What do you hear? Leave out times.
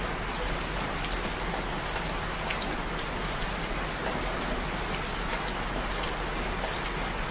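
Steady rain, with many single drops ticking close by.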